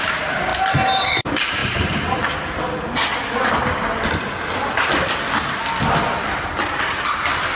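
Ball hockey play: sticks clacking together and slapping the ball and the floor in quick, irregular cracks and thuds.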